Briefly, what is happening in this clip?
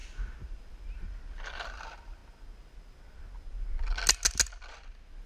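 Paintball marker firing a rapid string of about four sharp shots.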